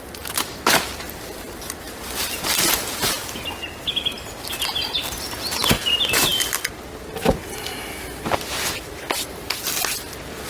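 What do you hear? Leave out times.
Loose bark and soft rotten wood being torn and pried off a decaying log, a run of irregular cracks, snaps and crackles.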